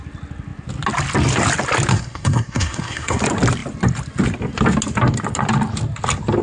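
A freshly caught fish flopping on the wooden deck boards of a boat, slapping and knocking against the planks in quick irregular bursts, starting about half a second in.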